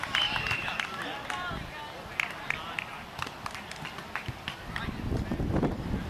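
Players' voices calling out across an outdoor sand volleyball court, with scattered sharp claps and clicks. A low rumble swells near the end.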